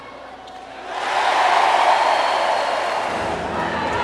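Crowd in an indoor arena cheering, swelling about a second in from a lull and then staying loud.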